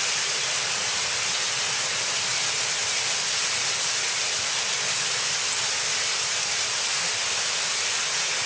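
Heavy rain and hail driven by a strong south wind, a steady dense hiss.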